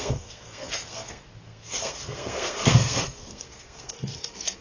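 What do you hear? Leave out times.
Soft rustling of knitted fabric, yarn and metal needles being handled on a table, in a few short bursts.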